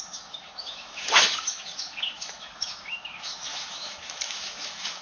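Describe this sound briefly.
Small birds chirping and calling, many short high chirps and quick rising and falling whistles.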